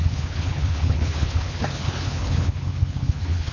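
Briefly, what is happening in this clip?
Fishing boat's engines running with a steady low drone, under the rush of whitewater churning along the hull and wind on the microphone.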